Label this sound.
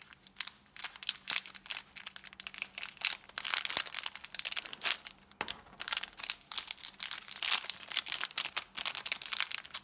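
plastic bag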